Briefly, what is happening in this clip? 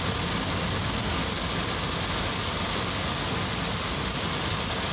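Heavy tropical rain pelting a car's roof and windshield, heard from inside the cabin as a steady, dense rush.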